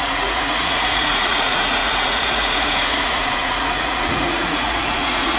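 A Miyako 2.2-litre, 1500-watt electric kettle heating water, making a steady rushing hiss.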